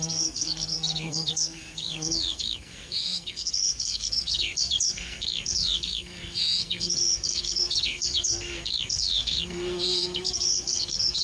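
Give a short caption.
Recorded birdsong fading in: quick high chirps repeating in short phrases, growing louder.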